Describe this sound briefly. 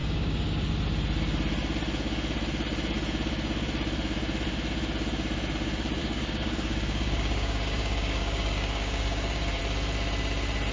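MV-22 Osprey tiltrotor engines and proprotors running.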